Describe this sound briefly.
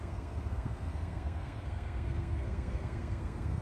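A car's engine and road noise heard from inside the cabin while cruising on a highway: a steady low drone with a held engine hum.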